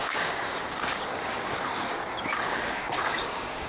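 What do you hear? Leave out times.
Footsteps on a wet, muddy dirt path.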